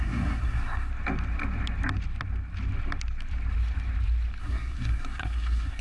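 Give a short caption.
Heavy wind buffeting on an action camera's microphone aboard a 29er skiff, over water rushing past the hull as the boat sails fast in strong wind. Scattered sharp ticks of spray strike the camera.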